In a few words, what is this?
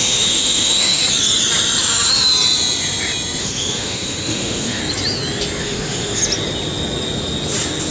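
drone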